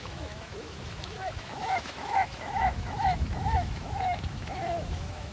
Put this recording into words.
Seabirds from the Norwegian Sea come to clean themselves and mate onto the waters of Lake Ågvanet as the the winds pick up gusts through the grasses on a low cliff.